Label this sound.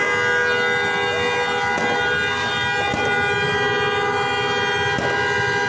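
fireworks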